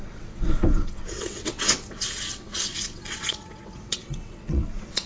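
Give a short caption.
A person biting into and chewing a grilled shrimp: irregular wet mouth clicks and small crunches.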